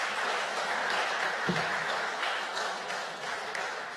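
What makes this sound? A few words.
applause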